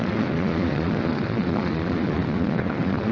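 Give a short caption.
Racing kart engines running on the track, blending into a steady, unbroken buzz with no single engine standing out.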